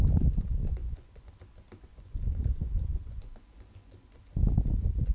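Typing on a computer keyboard in three short bursts with brief pauses between them.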